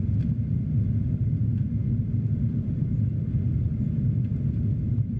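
Steady low rumble of a Boeing 737 in flight, the engines and rushing air heard from inside the passenger cabin.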